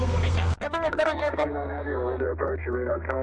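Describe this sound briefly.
Loud, steady drone of a Cessna 172 Skyhawk's piston engine and propeller, heard inside the cabin in flight.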